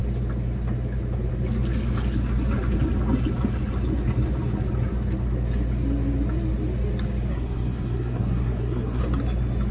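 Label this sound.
kettle filling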